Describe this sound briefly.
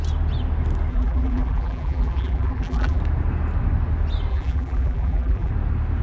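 Light clicks and taps of a small plastic bottle cap handled in the fingers, over a steady low rumble.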